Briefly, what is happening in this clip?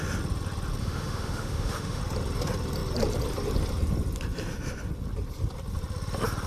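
Motorcycle engine running steadily while the bike is ridden along a dirt track, with a dense low rumble throughout.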